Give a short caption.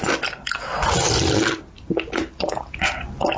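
Close-miked eating.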